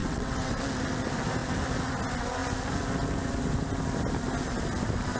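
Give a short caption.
Radio-controlled model aircraft's motor and propeller running at a steady pitch, heard from the onboard camera, with wind rushing over the microphone.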